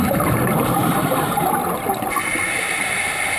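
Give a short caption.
Scuba diver breathing through a regulator underwater.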